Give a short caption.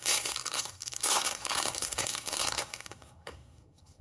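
Foil wrapper of a 2020 Topps Series 1 baseball card pack being torn open and crinkled, crackling with several loud rips.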